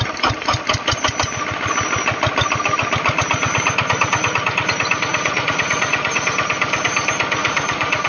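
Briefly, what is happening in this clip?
Mitsubishi 11 single-cylinder, water-cooled horizontal diesel engine running unloaded, with a steady, even, rapid firing beat.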